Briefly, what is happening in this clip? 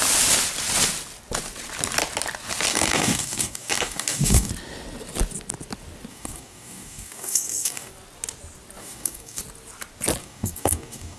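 Something being torn and crinkled.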